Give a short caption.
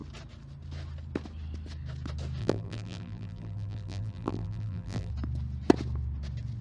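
Tennis rally on a clay court.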